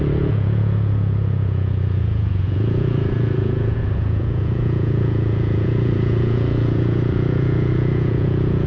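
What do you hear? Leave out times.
Yamaha XSR155's single-cylinder engine running through a replica Akrapovic aftermarket exhaust while riding in traffic. The engine note steps up and down several times as the throttle and gears change, with wind noise on the camera microphone.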